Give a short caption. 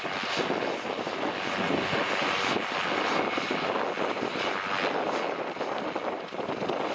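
Helicopter running on the ground with its rotor turning: a steady, loud rushing noise with a thin, high turbine whine.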